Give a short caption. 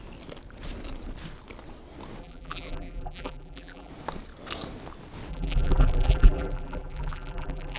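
A person crunching and chewing a crunchy snack close to the microphone, in many small crackles.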